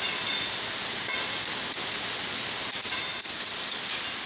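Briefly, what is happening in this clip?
Steel spanners clinking on each other and on a cab shock absorber's mounting bolt as its nut is tightened: scattered metallic clicks and clinks.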